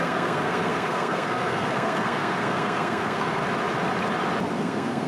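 Shallow river running over rocks: a steady rush of flowing water, a little duller near the end.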